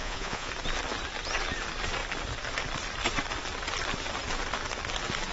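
Steady rain falling, an even hiss dotted with many small drop ticks, with a few faint high chirps now and then.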